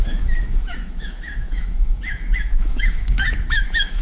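Distant hunting dogs yelping in a quick, ragged run of short high barks, growing busier near the end, over a low steady rumble.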